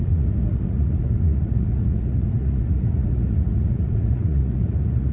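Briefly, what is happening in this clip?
Steady low rumble inside the cabin of a Boeing 787-9 descending to land.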